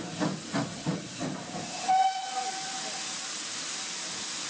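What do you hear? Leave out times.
GWR Hall-class 4-6-0 steam locomotive working its train.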